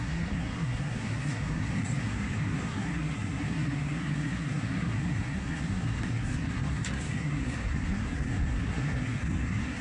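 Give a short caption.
Engine idling with a steady, even drone.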